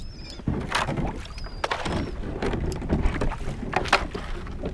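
Water lapping and splashing against a plastic kayak hull as it moves through shallow water, with a splash about once a second. Low wind rumble on the microphone runs under it, and a few short, faint high chirps come and go.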